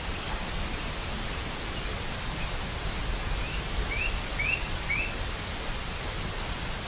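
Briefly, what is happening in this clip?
Outdoor natural ambience: a steady, high insect drone over a low rumble.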